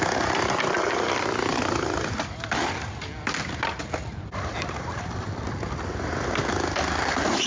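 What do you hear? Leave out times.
Skateboard wheels rolling on concrete, the rolling noise swelling and fading. About nine sharp clacks of boards hitting the ground are scattered through it.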